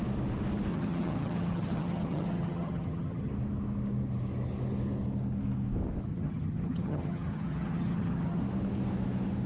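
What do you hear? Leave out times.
A steady, unchanging low engine drone, like a motor running, over wind on the microphone and the wash of surf.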